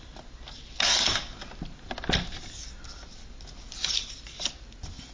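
Cardstock and paper being handled and slid about on a paper trimmer. A short papery swish comes about a second in, a soft knock a little after two seconds, and a few light clicks around four seconds.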